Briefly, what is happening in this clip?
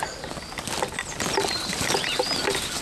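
Woodland birds calling and singing.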